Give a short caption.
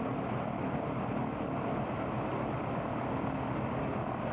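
The right-hand Shvetsov ASh-82T 14-cylinder radial engine of an Ilyushin Il-14 running steadily with its propeller turning, on a ground run-up to test it after its oil cooler was replaced.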